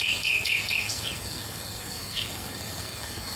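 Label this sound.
bird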